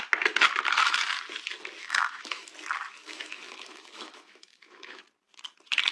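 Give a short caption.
Dry soap chips and shards crunching and crackling as hands scoop and squeeze them. It comes in three long spells with silent gaps between.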